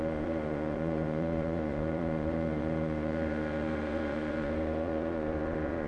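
Boat's outboard motor running at a steady speed underway, one constant pitch that neither rises nor falls.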